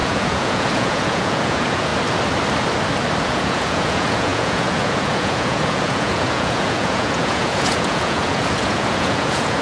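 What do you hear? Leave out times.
River current running over a shallow cobble riffle, a steady even rush of water, with a few faint ticks over it.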